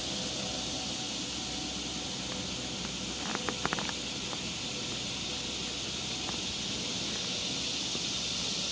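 Steady high-pitched chorus of late-summer insects in the woods, an even shrill hiss that doesn't change. A short cluster of light clicks comes about three and a half seconds in.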